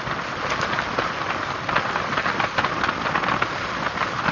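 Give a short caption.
Motor scooter on the move: a steady rush of wind and road noise on the microphone, with a faint steady hum of the small engine underneath.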